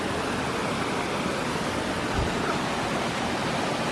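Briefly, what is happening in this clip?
Steady rush of a nearby stream and waterfall.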